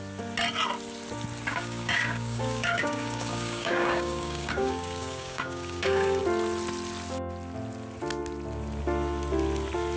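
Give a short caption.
Pork skin rolls, dried chillies and garlic frying in hot oil in a large steel wok: a steady sizzle.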